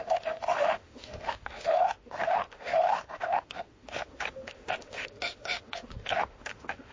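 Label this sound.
spoon scraping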